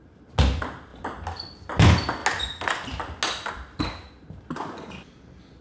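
Table tennis rally: the ball clicks off the rubber-faced paddles and bounces on the table in quick, irregular succession, some bounces ringing with a short high ping. It starts with the serve about half a second in.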